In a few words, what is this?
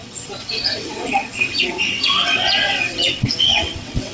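bird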